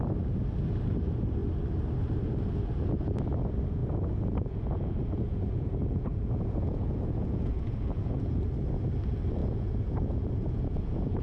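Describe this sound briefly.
Steady, loud wind rushing and buffeting over the microphone of a handlebar-mounted camera on a moving road bike, a dense low rumble without breaks.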